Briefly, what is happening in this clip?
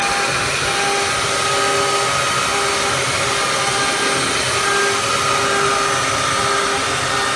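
Handheld electric belt sander running steadily, its motor giving a constant whine, as the belt sands across a wooden slab tabletop.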